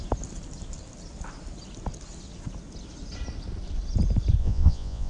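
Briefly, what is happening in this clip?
Close-up eating sounds of a man eating rice and chicken curry by hand: wet chewing, lip smacks and scattered mouth clicks.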